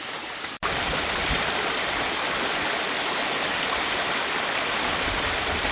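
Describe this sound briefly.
Shallow stream rushing over rocks, a steady hiss of flowing water.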